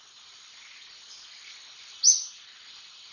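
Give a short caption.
Forest ambience.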